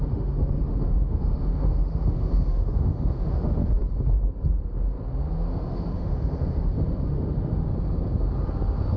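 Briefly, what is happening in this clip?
Jeep Wrangler's engine running under load while driving over sand dunes, its pitch rising and falling several times as the throttle is opened and eased. Wind noise on the hood-mounted microphone runs throughout.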